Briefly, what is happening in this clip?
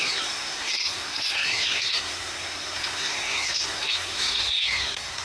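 Birds chirping.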